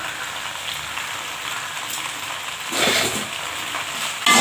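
Macaroni in sauce sizzling gently in a metal pot on low heat, a faint steady hiss. Near the end a metal slotted spoon starts stirring the pasta, scraping and clattering loudly against the pot.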